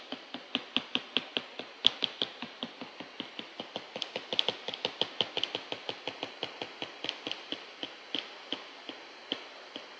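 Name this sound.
clicks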